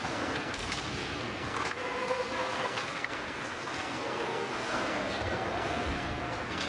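Ice hockey game noise in a rink: a steady rumble and scrape of play with scattered knocks and distant shouting voices.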